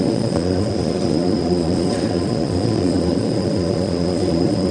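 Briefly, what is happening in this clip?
Steady low hum and hiss with a constant faint high whine, unchanging throughout: background machine or electrical noise.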